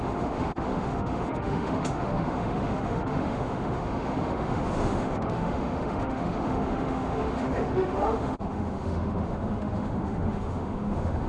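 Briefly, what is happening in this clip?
Steady engine and tyre-on-road drone heard inside a vehicle moving at highway speed.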